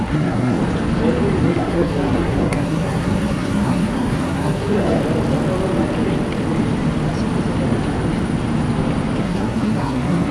Rotuaarinaukio, Oulu, Finland - Slow day in Oulu
Ambiance in the centre of Oulu on the first proper summer weekend of 2020. Rather quiet as people spend their time elsewhere. Zoom h5 with default X/Y module.